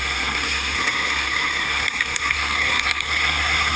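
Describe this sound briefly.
Go-kart engine running at racing speed, heard from on board, over a steady low rumble.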